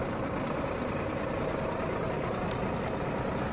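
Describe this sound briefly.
Fire engine idling steadily.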